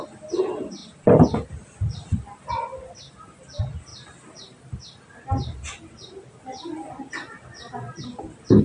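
A small bird chirps steadily, short high chirps about three a second, over a faint steady high whine. Two sharp thumps stand out, one about a second in and one near the end.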